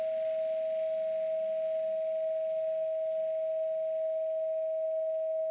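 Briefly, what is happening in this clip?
A steady pure tone at 639 Hz, one unchanging pitch held throughout.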